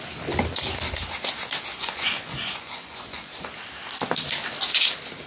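Pencil strokes scratching on paper in two short bursts, one about a second in and another around four to five seconds in, with a soft low bump during the first.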